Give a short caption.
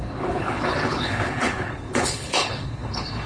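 Workshop handling noises.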